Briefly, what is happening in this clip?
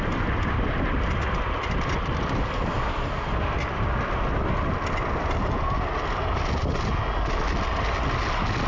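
Yugen RX11 electric scooter riding at speed: a loud, steady rush of wind and road noise.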